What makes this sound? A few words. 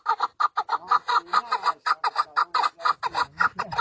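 chukar partridge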